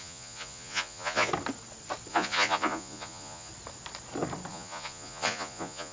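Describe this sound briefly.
Plastic strapping bands being cut and pulled off an auger attachment crated on a wooden pallet: scattered sharp snaps, clicks and rustles.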